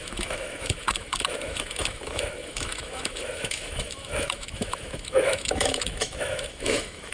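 Bicycle riding fast over a dirt singletrack: tyres rolling with a low rumble under it, and the bike rattling with sharp clicks and knocks over the bumps, the loudest a little over half a second in and again past the middle.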